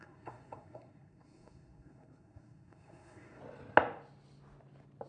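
Hands pressing fresh lasagna pasta sheets down into a ceramic baking dish: faint soft taps and rubbing, with one sharper knock about three and a half seconds in.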